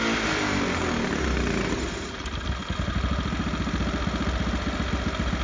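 212 cc single-cylinder small engine on a dyno, running with 32 degrees of ignition advance, winding down in pitch from high revs at the end of a pull. About three seconds in it settles to a steady idle.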